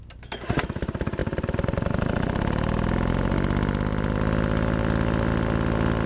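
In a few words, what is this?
engine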